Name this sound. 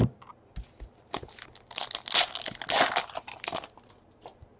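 card pack wrapper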